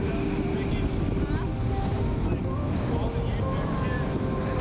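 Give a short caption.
Outboard-powered boat running at speed on open water: heavy wind buffeting on the microphone over the outboard engine and the rush of water and spray from the hull and wake.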